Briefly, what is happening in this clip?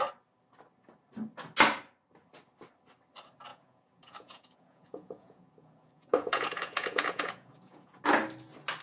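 Tools working on a ZF 16S151 truck gearbox during its strip-down.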